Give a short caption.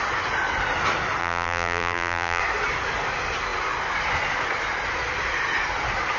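Box and refrigerated wagons of a long freight train rolling past: the steady rumble and rattle of steel wheels on the rails, with clicks over the rail joints.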